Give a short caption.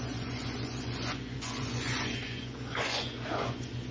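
Airbrush spraying paint in repeated on-off bursts: a high hiss that starts and stops as the trigger is worked, with short pauses between passes. A steady low hum runs underneath.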